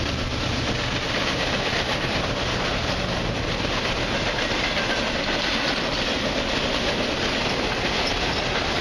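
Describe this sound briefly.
CN freight train's diesel locomotives growing louder as they approach and pass beneath.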